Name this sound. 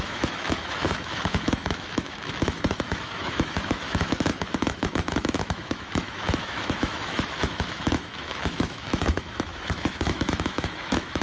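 fireworks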